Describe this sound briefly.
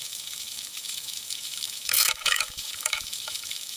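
Underwater ambience picked up by a submerged camera.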